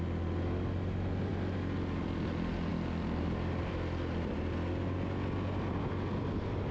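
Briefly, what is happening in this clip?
Small automatic belt-drive (CVT) scooter engine held at wide throttle, droning steadily as it climbs a steep slope.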